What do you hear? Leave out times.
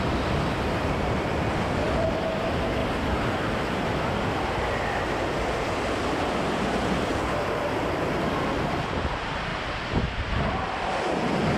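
Steady loud rush of water and spray on a bowl water slide, heard from a camera carried by the rider as they slide through the enclosed tube and circle the bowl with its water jets.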